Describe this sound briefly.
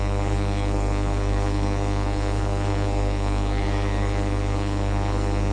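Steady electrical mains hum: a low, buzzy drone that holds unchanged throughout.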